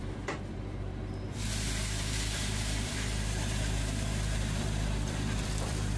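Sherbet syrup sizzling as it is poured over a tray of hot, freshly baked baklava: a steady hiss that begins about a second in, over a low steady hum.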